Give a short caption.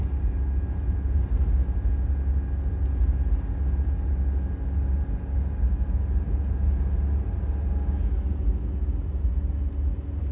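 Inside an Optare Solo SR single-deck bus under way.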